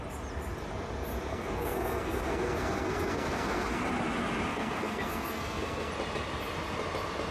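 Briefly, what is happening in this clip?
WAP5 electric locomotive hauling an express at speed.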